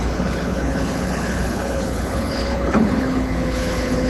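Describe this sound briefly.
Kobelco crawler excavator's diesel engine running steadily under load with a constant whine as the arm and bucket work a dirt bank.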